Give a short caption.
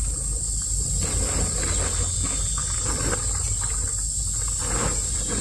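Steady high-pitched insect chirring over a low rumble, with scattered soft knocks and rustles.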